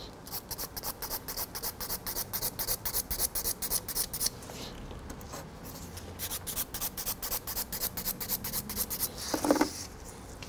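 Half-moon hand nail file rasping back and forth across an acrylic nail, thinning its surface, in quick strokes about five a second. There are two runs of strokes with a short pause between them, and a brief louder knock near the end.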